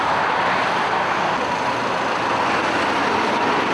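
Steady noise of passing motorway traffic, an even wash of engine and tyre sound with no single vehicle standing out.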